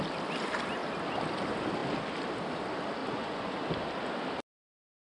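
Fast river current rushing around a kayak, with paddle blades dipping into the water. About four and a half seconds in, the sound cuts out to dead silence.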